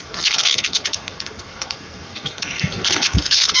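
Computer keyboard typing and clicking in two quick spells, about half a second in and again from past halfway to near the end, with one soft low thump among the second spell.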